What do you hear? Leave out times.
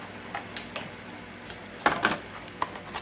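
Plastic packaging crinkling and rustling in irregular bursts as game components are handled, with scattered light clicks.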